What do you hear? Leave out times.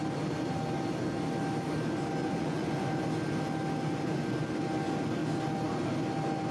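Steady cabin noise of a Boeing 787-9 Dreamliner in flight: a constant rush of air and engine sound with a few steady hums, unchanging throughout.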